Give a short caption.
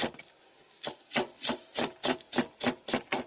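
Kitchen knife shredding cabbage on a plastic cutting board: runs of fast, even chops with short pauses between them.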